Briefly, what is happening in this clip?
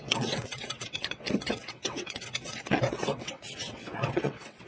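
Close-miked eating sounds: two people chewing steamed buns and dumplings, with irregular mouth smacks and chopsticks clicking against plates.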